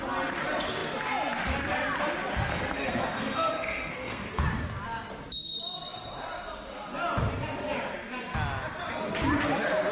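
A basketball bouncing on a gym floor in play, with short high squeaks and many voices from players and crowd in a large echoing hall.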